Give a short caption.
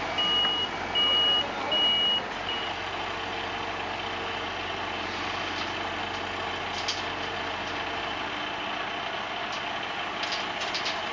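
Heavy diesel tipper trucks and an excavator running.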